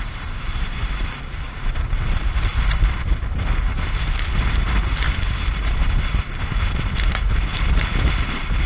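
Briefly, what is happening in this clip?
RIB running hard through rough sea: strong wind buffeting the microphone over the rumble of the hull and the Mercury SeaPro 250 V8 outboard. Several sharp knocks as the boat slams into waves.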